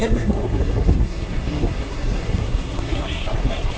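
Steady low rumble of a moving passenger train, heard from inside the coach.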